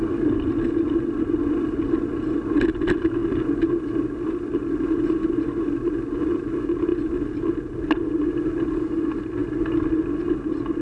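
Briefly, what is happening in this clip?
Steady rushing of wind and rolling road noise picked up by a camera riding on a moving bicycle, with a few sharp clicks and rattles from bumps in the path.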